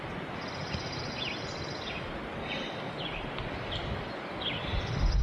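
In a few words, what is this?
bird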